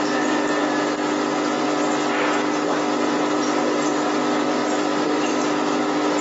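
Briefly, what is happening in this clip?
Aquarium filter running: a steady trickle and splash of water with a constant hum from the pump, and scattered small drips.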